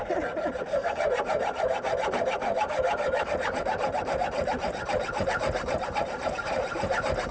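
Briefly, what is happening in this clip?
Hand hacksaw cutting through steel rebar: a continuous rasping scrape of the blade going back and forth, with a wavering metallic squeal over it.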